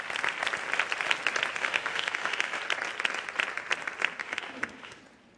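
Large audience applauding in a hall, with dense clapping that dies away about five seconds in.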